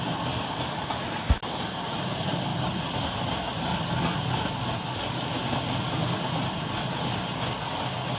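Pedal-powered rail bike rolling along railroad track, its steel wheels giving a steady rolling noise on the rails. There is a brief dropout about one and a half seconds in.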